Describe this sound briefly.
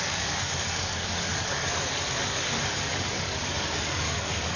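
Massey Ferguson 1155's Perkins V8 diesel engine running steadily under heavy load as the tractor pulls the weight sled down the track.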